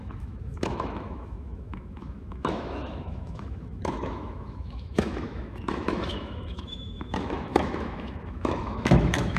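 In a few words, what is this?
tennis ball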